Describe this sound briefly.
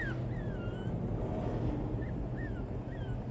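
Puppies whimpering, a string of short, high whines that fall in pitch.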